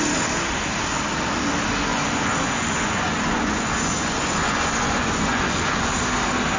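Airbus A350-900's Rolls-Royce Trent XWB turbofan engines climbing out after takeoff: a steady jet engine rush with no clear rise or fall.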